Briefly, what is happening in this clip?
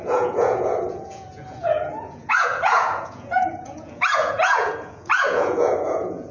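Shelter dogs barking repeatedly: about twenty barks in loose groups, some in quick pairs.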